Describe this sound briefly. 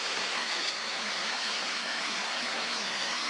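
Heavy rain falling on rainforest foliage, a steady, even hiss.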